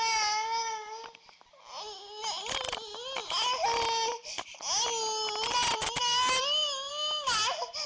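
A young child crying in long, high-pitched wails, three bouts of them with short breaks between.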